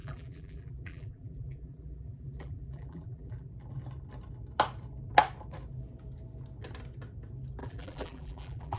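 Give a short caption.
Plastic 4K Blu-ray case being handled: faint rustling and scraping.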